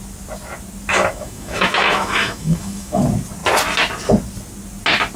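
Handling noise from gloved hands moving and fiddling with wireless earphones and their cable: after a moment of near silence, a string of short rustles and light knocks starts about a second in.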